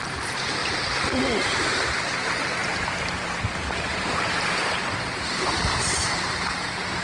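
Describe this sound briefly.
Small waves lapping against a pebble shore, with wind on the microphone and a faint steady low hum underneath.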